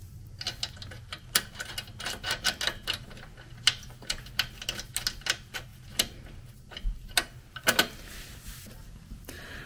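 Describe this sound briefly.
Small metal hardware clicking and ticking as hands thread a nut onto a bolt by hand, in irregular clusters of light clicks.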